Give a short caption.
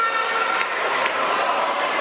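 Arena crowd shouting and cheering steadily through a wrestling match.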